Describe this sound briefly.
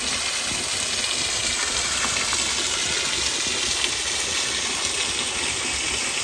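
Waterfall rushing steadily: an even hiss of falling water.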